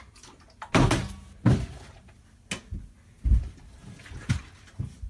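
Partly filled plastic soda bottle flipped and landing on a tile floor: a loud thunk about a second in, a second thunk a moment later as it bounces, then a few softer knocks as it tips and rolls.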